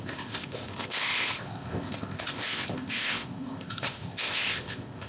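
Cordless power tool run in several short bursts, spinning out the bolts that hold an engine to an engine stand's mounting bracket.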